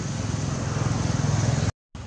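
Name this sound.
vehicle engine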